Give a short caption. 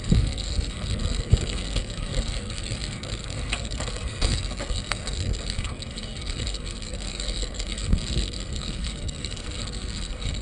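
Bicycle ride heard through a bike-mounted camera: steady wind buffeting and low road rumble.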